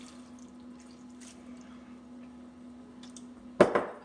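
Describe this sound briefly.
Sauce slurry of chicken stock and soy sauce poured from a glass jar into a hot stainless skillet of stir fry, with a faint liquid sizzle and dripping over a steady low hum.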